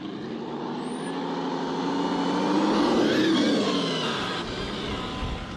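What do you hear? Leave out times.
Radio-controlled muscle car with an added engine-sound system, giving a growl.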